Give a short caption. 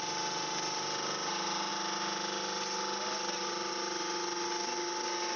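Hydraulic power unit of a drum press, an electric motor driving the pump, running steadily with a whine of several held tones over a hiss.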